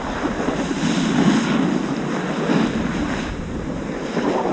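Skis sliding and scraping over groomed snow on a downhill run, a continuous rush that swells with each turn, with wind buffeting the microphone.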